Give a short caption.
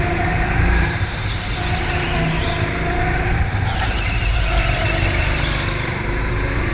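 Go-kart engine heard from on board while lapping a track.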